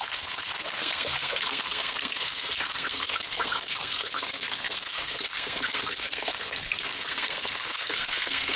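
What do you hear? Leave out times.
Running water trickling and splashing steadily, a dense hiss of small crackles.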